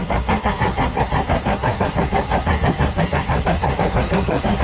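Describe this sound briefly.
GWR Hall class steam locomotive 4930 Hagley Hall, a two-cylinder 4-6-0, working a loaded passenger train toward the listener. Its chimney exhaust beats in a steady, rapid rhythm with a hiss of steam, and grows steadily louder as it approaches.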